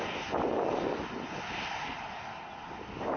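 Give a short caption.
Boeing 737-800's CFM56-7B turbofan engines running at low thrust as the jet taxis, a steady jet whine and rush, with gusts of wind on the microphone now and then.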